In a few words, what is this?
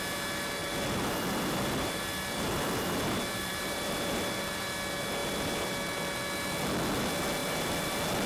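RC airplane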